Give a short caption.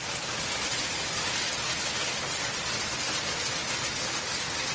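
Hailstorm: hailstones and heavy rain pelting down, with many sharp, separate hits among a dense rush of noise.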